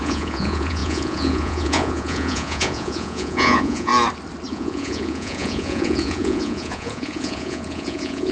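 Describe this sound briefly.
Backyard birds calling: pigeons cooing steadily and low, with a handful of short, sharper calls from other poultry scattered through.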